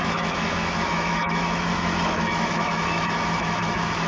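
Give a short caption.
Boat engine running steadily under way, a constant low drone, over the rush of water along the hull.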